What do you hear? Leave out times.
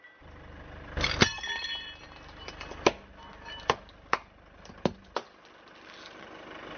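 A car tyre rolling slowly over brittle objects and crushing them.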